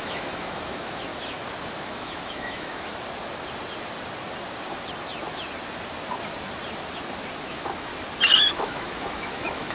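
Outdoor garden ambience: a steady hiss with faint, scattered high chirps of small birds, and one short, louder sharp chirp or squawk about eight and a half seconds in.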